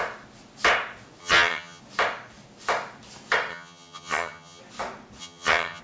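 Knife slicing raw baking potatoes thin by hand, about ten even strokes, roughly one every two-thirds of a second, each a short crisp cut through the potato.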